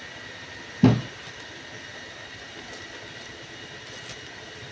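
Steady workshop machinery drone with a constant high whine, broken by one sharp knock about a second in and a lighter knock near the end. Plastic stretch film crackles faintly as it is pulled around a cylinder head.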